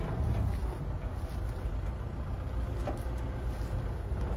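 Kubota M6040 tractor's four-cylinder diesel engine running steadily under load as it pulls a disc plough through dry ground, with a deep, even rumble.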